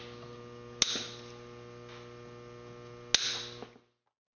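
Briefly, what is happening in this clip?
Hands working on a metal panel and its wiring on a workbench: knocks, rustling and a few sharp clicks over a steady electrical hum.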